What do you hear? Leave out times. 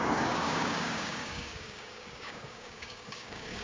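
A car passes close by.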